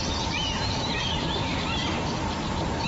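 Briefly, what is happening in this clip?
Several songbirds singing in a mixed early-morning chorus.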